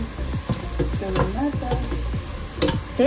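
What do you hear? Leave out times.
Chicken curry frying with its spices in a pot while it is stirred.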